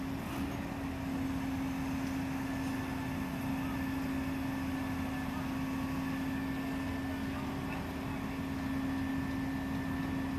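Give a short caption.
Utility truck engine running steadily, a constant drone with a low steady hum.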